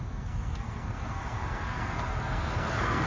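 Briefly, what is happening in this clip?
Road noise of a moving car heard from inside it.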